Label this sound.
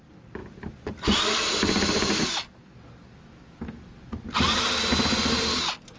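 cordless drill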